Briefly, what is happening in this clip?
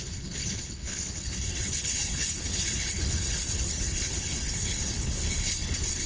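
Freight train of covered hopper cars rolling steadily past on the rails.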